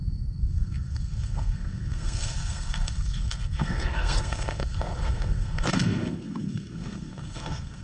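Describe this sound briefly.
Footsteps and rustling through dry brush and grass.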